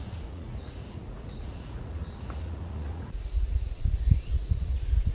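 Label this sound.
insects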